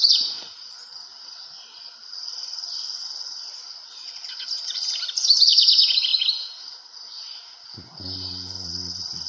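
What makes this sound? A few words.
bird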